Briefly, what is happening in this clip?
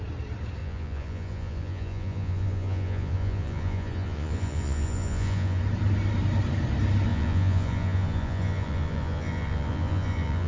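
Amtrak GE Genesis diesel locomotive approaching at low speed, its engine a deep steady rumble that grows steadily louder as it draws near.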